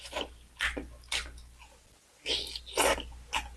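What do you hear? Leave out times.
Mouth sounds of a person gnawing and sucking meat off a beef rib bone: about eight short chewing and sucking sounds with gaps between them.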